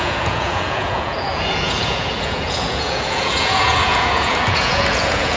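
A basketball bouncing on a hardwood gym floor and players running on the court, amid the steady crowd and hall noise of a large gym.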